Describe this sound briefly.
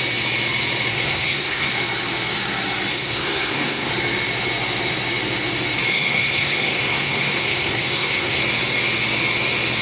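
Belt grinder running with a steady high whine as a long steel sword blade is held against the abrasive belt, grinding the steel and throwing sparks.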